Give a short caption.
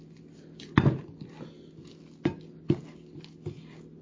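Wooden spoon stirring a wet, shaggy flour-and-water dough in a ceramic bowl: soft irregular scraping and squelching, with occasional knocks of the spoon against the bowl.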